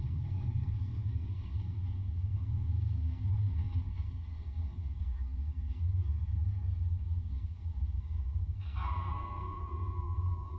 Vabalai, Lithuania, fence at pump station
contact microphones on a fence at pump station